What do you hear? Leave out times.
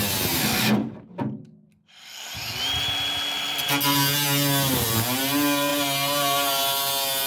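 Flex 24-volt brushless cordless angle grinder with a cut-off wheel cutting through sheet-steel body panel: a loud motor whine that sags in pitch as the wheel bites into the metal.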